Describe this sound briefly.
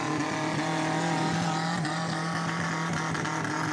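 Suzuki Jimny's engine held at steady revs under load as the 4x4 churns through deep mud ruts.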